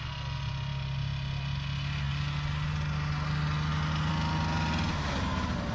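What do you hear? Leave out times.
1973 Ski-Doo Olympique snowmobile's two-stroke engine running as the sled drives closer, growing louder.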